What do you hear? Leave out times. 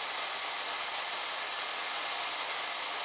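Hand-held hair dryer running steadily on hot air, blowing onto a radio's circuit board to soften the glue holding the LCD display's ribbon cable.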